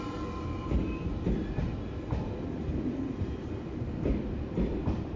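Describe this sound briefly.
Double-deck TGV Duplex train pulling out of the station and gathering speed past the platform.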